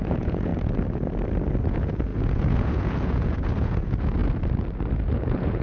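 Loud, steady wind buffeting the microphone of a rig-mounted action camera as the airflow rushes past a flying paraglider.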